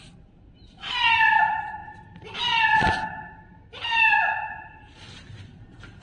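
A kitten mewing three times, high-pitched calls of about a second each that drop in pitch at the end. There is a sharp click during the second mew.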